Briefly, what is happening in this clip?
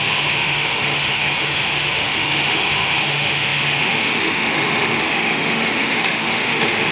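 Band sawmill running with a steady motor hum and a high, even whine.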